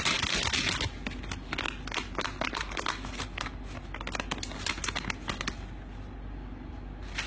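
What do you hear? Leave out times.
Paper banknotes handled by hand.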